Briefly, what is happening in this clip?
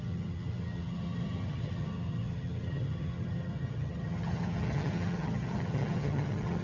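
Kubota DC-70 Plus combine harvester running steadily as it crawls through deep mud on its tracks and cuts rice, with a deep, steady engine hum.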